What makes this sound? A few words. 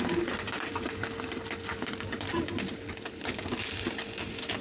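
frying egg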